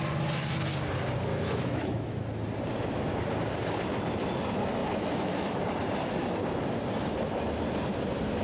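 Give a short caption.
A CN freight train led by diesel locomotive 5690 approaching, its engine running with a steady drone that grows louder.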